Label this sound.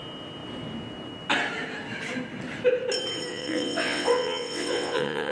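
audience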